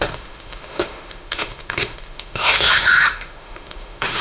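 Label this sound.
fork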